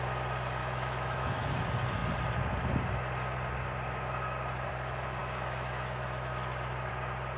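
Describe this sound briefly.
Farm tractor engine running steadily under load as it pulls a rotary tiller forming soil beds, fading gradually as the tractor moves away.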